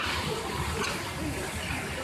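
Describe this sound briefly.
Popcorn caramel-coating kettle with its paddle stirring a batch of mushroom popcorn: a steady rustling hiss.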